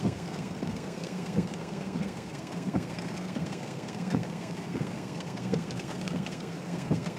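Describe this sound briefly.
Rain falling on a car's roof and windows, heard from inside the cabin: a steady hiss dotted with frequent sharp drop hits, over a steady low hum.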